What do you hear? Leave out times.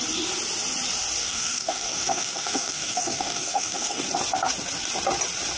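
Chopped onion and green chilli frying in coconut oil with a steady sizzle.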